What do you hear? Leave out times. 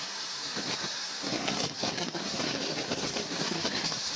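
A tractor engine running steadily, with wind buffeting the microphone.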